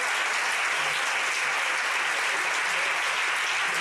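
An audience applauding: steady, dense clapping that holds without a break.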